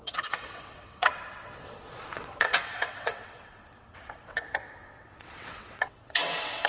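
Hand tools and small metal motorcycle hardware clinking and clattering during assembly work: a string of sharp metallic clinks with a brief ring, some in quick clusters, and a busier run of rattling near the end.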